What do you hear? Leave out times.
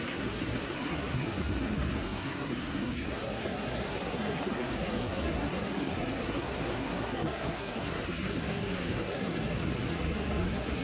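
Ocean surf breaking and washing up the shore in a steady rush, with gusts of wind buffeting the microphone now and then.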